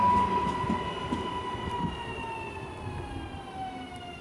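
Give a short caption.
PESA Elf 2 (36WEd) electric multiple unit passing at speed: a rush of wheels on rail builds up, with a traction-motor whine that falls in pitch as the train goes by and fades away.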